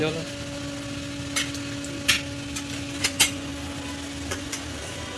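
A wire skimmer and ladle clinking against large steel cooking pots a few times, in short sharp clicks, over a steady low hum.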